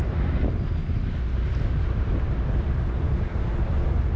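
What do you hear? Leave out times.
Wind buffeting the microphone: a steady, gusting low rumble, with a faint steady hum underneath.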